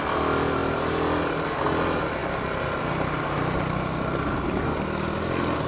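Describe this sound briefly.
Off-road vehicle engine running steadily while driving, its pitch rising and falling with the throttle.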